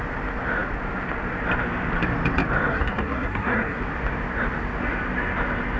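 Steady outdoor street noise: a low traffic rumble mixed with the rustle and rumble of a handheld camera being carried along on foot.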